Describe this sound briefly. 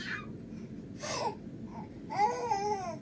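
A six-month-old baby vocalising in three short high-pitched babbles.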